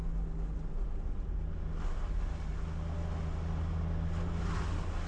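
Nissan Patrol GQ's TD42 4.2-litre straight-six diesel engine running steadily under load, driving along soft beach sand. A short rush of noise rises over it about one and a half seconds in and again near the end.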